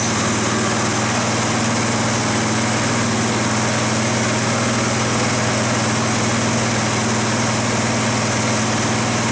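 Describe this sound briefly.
Wisconsin TRA-10D single-cylinder air-cooled engine of a Bolens 1050 garden tractor running steadily at an even speed, after an axle seal replacement.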